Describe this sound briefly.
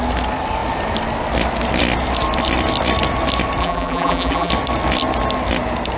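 Electric mobility scooter rolling along a paved path: a thin, steady electric-motor whine over the rumble of tyres on asphalt, with scattered knocks and rattles as it goes over bumps.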